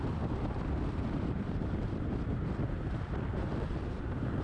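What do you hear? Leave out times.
Steady wind rush buffeting the microphone of a camera riding on a moving car, with road noise underneath.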